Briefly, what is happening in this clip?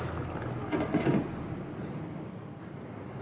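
Tomato-based chicken stew simmering and bubbling in a stainless steel wok, with a few sharp knocks and rustles as green beans and cabbage leaves go into the pan.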